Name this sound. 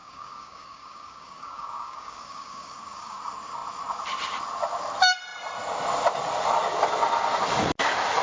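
train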